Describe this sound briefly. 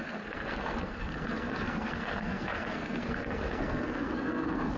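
Merida eOne-Sixty e-mountain bike descending a loose gravel and dirt trail: a steady rush of tyres rolling over grit and stones, with wind on the microphone and a few sharp knocks from the bike over bumps.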